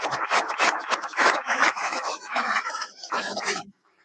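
Audience applauding, a dense patter of many hand claps that stops abruptly just before the end.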